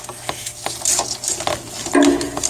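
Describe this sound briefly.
Hands working an engine-bay wiring harness and its plastic plug connectors: irregular clicks, taps and rustling.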